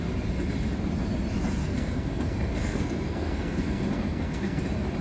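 Covered hopper and tank cars of a freight train rolling past at speed: a steady, loud, low rumble of steel wheels on rail.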